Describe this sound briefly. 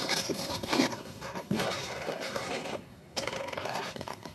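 A sheet of paper rustling and scraping as it is handled.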